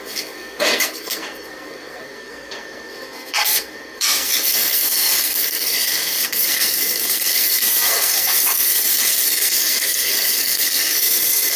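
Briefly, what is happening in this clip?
Stick (arc) welding on a steel pipe.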